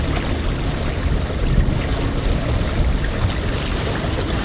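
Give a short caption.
Water rushing steadily along the hulls of a Marples Seaclipper trimaran as it sails downwind, with wind rumbling on the microphone.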